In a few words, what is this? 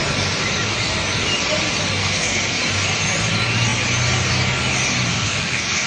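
bird flock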